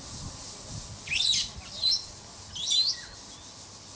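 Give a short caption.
Wild birds chirping.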